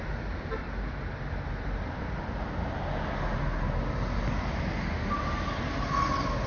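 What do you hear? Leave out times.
Street traffic: cars passing steadily with a low engine and tyre rumble.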